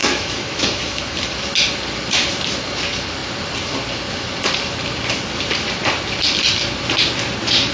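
Nunchaku being twirled and caught, giving short, sharp swishes and light clicks at irregular intervals.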